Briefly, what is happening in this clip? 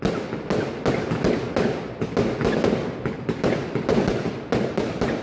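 Fireworks display.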